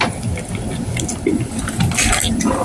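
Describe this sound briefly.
Close-up chewing of a mouthful of a fish sandwich on white bread, with scattered wet lip-smacking clicks.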